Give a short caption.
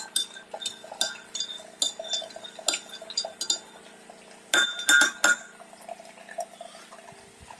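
Cups and cutlery clinking in a run of light clinks.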